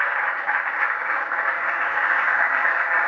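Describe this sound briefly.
Audience applauding steadily, rising just after the last line of a reading.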